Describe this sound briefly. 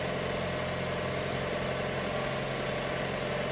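Lancia 1.4 16V four-cylinder petrol engine (843A1000), just fitted with new connecting rod bearings, being started.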